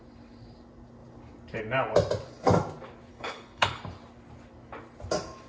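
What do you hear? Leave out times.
A serving spoon clinking and scraping against a glass baking dish and bowls as meat sauce is spooned onto a lasagna layer.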